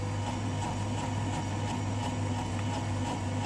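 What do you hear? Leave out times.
Hydraulic forging press running, a steady electric hum from its motor and pump as red-hot steel is squeezed between its dies, with no separate blows.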